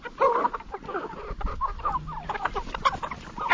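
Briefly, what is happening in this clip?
A large flock of chickens clucking continuously as they crowd in and feed on leftover ugali scraps.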